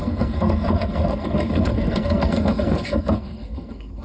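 The jaw screw of a Stanley MaxSteel multi-angle vice being wound by its sliding handle bar: a rapid, continuous mechanical clicking rattle, with one louder click a little over three seconds in. The screw, which has no added lubrication, is starting to bind.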